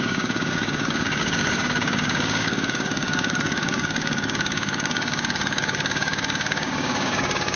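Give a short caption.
Two-wheel walking tractor's single-cylinder diesel engine running steadily, its note changing a few times as the engine speed shifts.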